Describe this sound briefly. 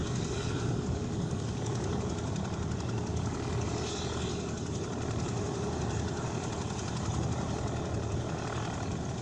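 Large military transport helicopter running on the ground with its rotors turning: a loud, steady rotor and turbine noise with a thin whine.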